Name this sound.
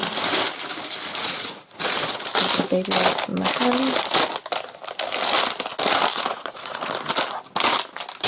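plastic bag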